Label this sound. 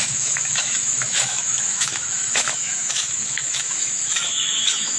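footsteps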